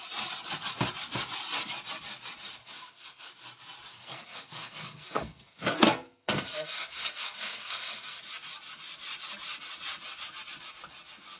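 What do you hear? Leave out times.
Soap-filled scouring sponge scrubbed back and forth over a wet enamelled oven tray: a steady rasping rub with short pauses and a few louder knocks.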